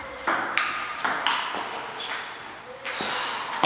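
Table tennis rally: a ping pong ball clicking back and forth off paddles and a painted wooden table, a few hits a second, each with a short echo off the hall's hard walls and floor. A sharp knock, the loudest, comes near the end as the point ends.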